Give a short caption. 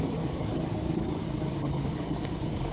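Steady low rumble of outdoor urban background noise.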